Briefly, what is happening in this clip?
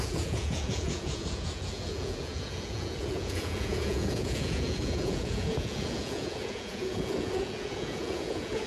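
Loaded CSX coal train's open-top hopper cars rolling past fast: a continuous heavy rumble and rattle of steel wheels clattering over the rail joints, swelling louder several times as cars go by.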